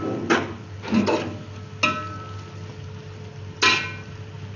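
Perforated metal skimmer stirring vegetables in a large metal pot, knocking against the pot about five times, each knock ringing briefly; the one near the end is the loudest. A low frying sizzle runs underneath.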